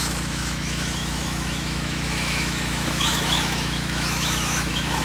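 Electric 4x4 short course RC trucks running on a dirt track, their motors giving wavering high whines that rise and fall with throttle, more of them after about three seconds, over a steady low hum.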